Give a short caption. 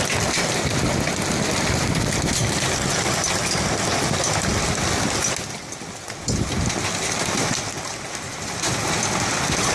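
Hailstorm: small hailstones and rain falling hard on the ground, a dense clatter of countless small impacts.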